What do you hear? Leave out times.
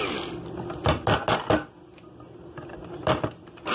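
Electric blender puréeing a chicken mixture, its motor pitch dipping and rising again and again as it bogs down and frees up in the meat.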